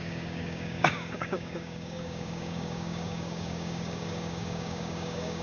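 Engine of a bungee-jump hoist running with a steady hum. A sharp click about a second in, followed by a few faint knocks.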